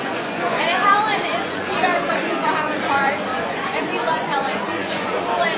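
Several people talking at once: overlapping, indistinct conversation and chatter among a group in a room.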